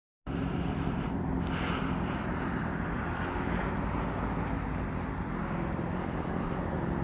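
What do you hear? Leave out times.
Motorcycle engine running at a steady speed under heavy wind rush on the microphone while riding.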